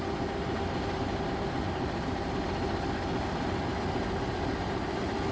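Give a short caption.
Passenger coaches rolling past.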